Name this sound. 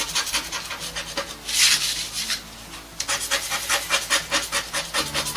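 scratch card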